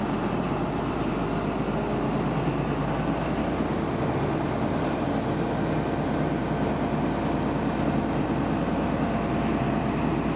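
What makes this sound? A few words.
diesel train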